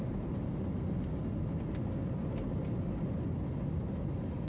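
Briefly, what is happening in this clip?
Jet airliner engines at takeoff power heard from inside the cabin beside the wing: a loud, steady, deep rushing noise with a faint steady tone.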